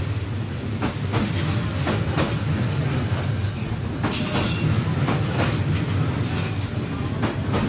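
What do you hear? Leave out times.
Passenger train coaches rolling past at close range.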